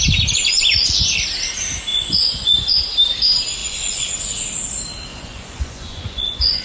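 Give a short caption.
Small birds chirping and singing in short, repeated trilled phrases with pauses between them.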